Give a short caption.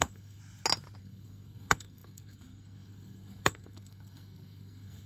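Hammer blows on stone: about six sharp, clinking knocks at irregular intervals, one of them a quick double hit, as rocks are broken and trimmed. A steady low hum runs underneath.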